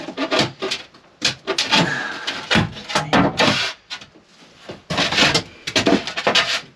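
Rigid foam board insulation being forced into a wooden frame: irregular rubbing, scraping and squeaking of foam against wood, with knocks, in bursts with a short lull partway through.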